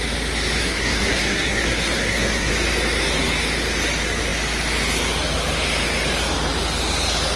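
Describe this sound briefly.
Pressure washer lance spraying a high-pressure jet onto sandstone paving slabs, rinsing off loose dirt: a steady loud hiss of water over the machine's low steady hum.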